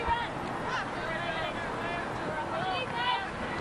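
Short, scattered shouts and calls from footballers on the pitch over a faint, steady stadium background.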